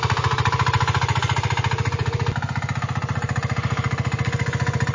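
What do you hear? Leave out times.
5.5 hp single-cylinder diesel engine of a power weeder running steadily, with a rapid, even chugging of firing strokes.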